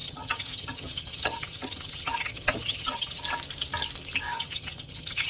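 Whole spices (panch phoron, dried red chillies and a bay leaf) sizzling in hot mustard oil in a nonstick kadai: the tempering being fried. Over the steady sizzle, a metal spatula stirs with repeated irregular taps and scrapes against the pan.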